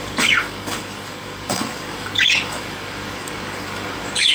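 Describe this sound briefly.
Pet budgerigars chirping.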